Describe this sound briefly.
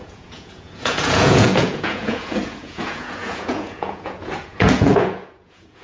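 A cardboard shipping box being opened by hand: irregular scraping and rustling of cardboard.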